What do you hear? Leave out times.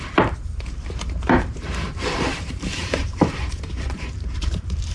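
Paperback manga volumes being slid along and pushed into place on a bookshelf: several sharp light knocks of books against the shelf and each other, with soft rubbing of the covers between them.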